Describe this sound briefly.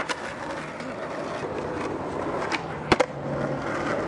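Skateboard wheels rolling on asphalt, with many sharp clacks scattered irregularly throughout as the board is popped and lands.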